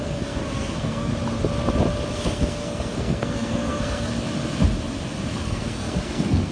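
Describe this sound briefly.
Outboard motor of a small open boat running at speed.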